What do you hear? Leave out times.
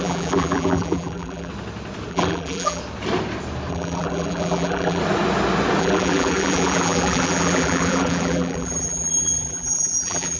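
Refurbished 2009 Autocar dual-axle automated side-loader garbage truck working the curb.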